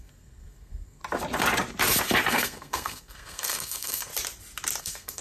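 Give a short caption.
Packaging being unwrapped by hand: plastic and paper crinkling and tearing, with scattered clicks and knocks of parts being handled.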